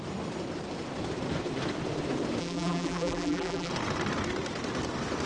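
Vintage tinplate O gauge live-steam train and its tinplate coaches running on tinplate track: a rapid metallic clatter of wheels over the rails that grows louder over the first few seconds as the coaches pass close by.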